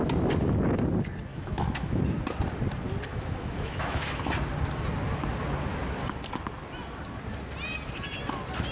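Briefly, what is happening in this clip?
Tennis balls struck by racquets in a clay-court rally.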